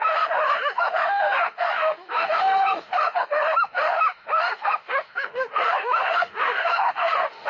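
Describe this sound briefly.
A pack of hunting dogs barking and yelping in a constant, overlapping din, baying a cornered wild boar.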